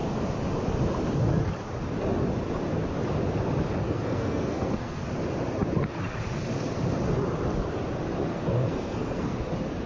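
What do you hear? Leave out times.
Whitewater rapids rushing and splashing around an inflatable raft, loud and steady, with water spray and wind buffeting the microphone.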